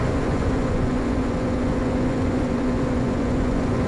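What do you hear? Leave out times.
RC airplane's motor and propeller running steadily in flight with a constant tone over loud airflow noise.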